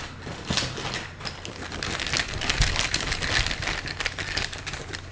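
Rustling and rapid small clicks of cardboard game tokens being handled as a hand rummages to draw a monster token.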